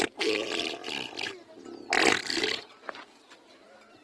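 A man blowing hard into a cow's vulva in three breathy blasts of air, the second the longest. This is done to a cow that has lost its calf, to bring down its milk.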